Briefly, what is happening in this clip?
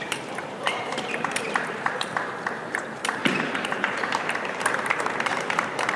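Table tennis ball clicking off bats and table during a rally.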